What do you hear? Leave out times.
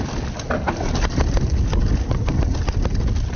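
Giant Reign 1 mountain bike descending a dirt trail at speed: wind buffets the microphone over the rumble of the tyres on loose dirt.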